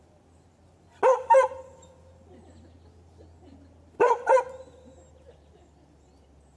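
A dog barking in two quick pairs of short barks, about three seconds apart.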